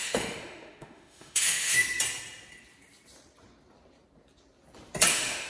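Fencing foil blades striking together, a handful of sharp metallic clinks, some with a brief ring: a few near the start, a cluster about one and a half seconds in, and the loudest about five seconds in.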